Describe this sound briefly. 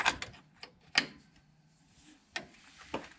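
Light metallic clicks and small rattles of a B&M shifter cable end being handled and fitted to the transmission's shift-lever bracket, coming in irregular clusters.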